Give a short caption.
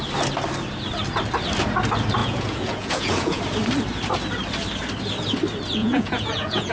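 Chickens clucking over a constant chatter of many small caged birds chirping, with a few sharp knocks as a gold-laced Polish hen is taken out of its wooden wire-mesh cage.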